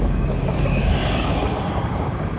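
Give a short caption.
Pickup truck towing a loaded flatbed trailer, its engine running under load with the engine note stepping up and down several times.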